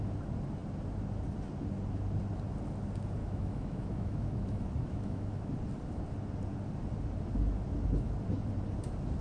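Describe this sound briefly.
Electric suburban train running, heard from on board: a steady low rumble with a constant electrical hum underneath.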